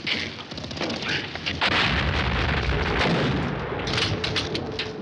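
An artillery shell explodes about one and a half seconds in: a sudden loud blast with a deep rumble that slowly dies away. Sharp cracks of gunfire come before it and again from about three and a half seconds in.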